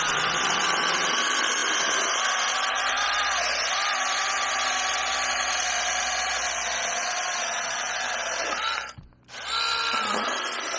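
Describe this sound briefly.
Cordless brushless NaTiddy 6-inch mini chainsaw cutting through a small branch, its high whine sinking a little in pitch as the chain bites into the wood.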